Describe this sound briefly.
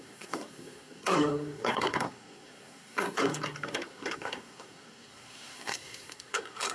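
Hammer blows on the centre of a Motobécane moped's drive plate, knocking it to free the plate and its key from the shaft; each hard strike rings briefly.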